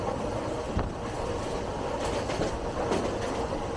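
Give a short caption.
Train running on the rails, with a steady rumble and the wheels clicking rhythmically over rail joints.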